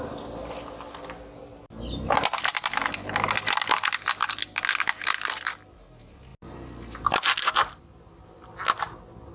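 Car tyre rolling over a pile of dried chickpeas, crunching and popping them in a rapid string of sharp cracks for about three and a half seconds, followed by a few separate cracks.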